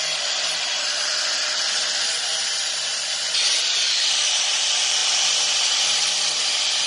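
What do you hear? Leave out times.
Corded angle grinder with a thin cut-off wheel running steadily while cutting the quarter-panel sheet metal at the car's rear wheel arch, a continuous high grinding hiss.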